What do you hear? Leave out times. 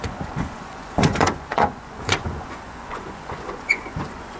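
Metal clunks and clicks of a car door's latch and hinges as the door is worked open.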